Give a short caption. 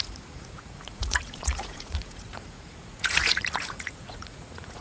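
Eels splashing in a shallow muddy pool: several bursts of sloshing water.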